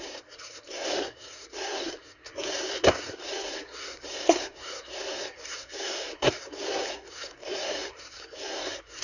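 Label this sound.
chainsaw file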